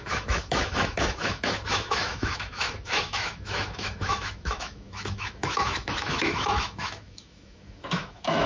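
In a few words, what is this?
paintbrush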